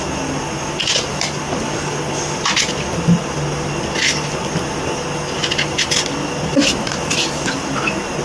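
Kitchen knife cutting small eggplants held in the hand: short, sharp clicks at irregular intervals as the blade cuts through them, a few close together around the first second and again past the middle.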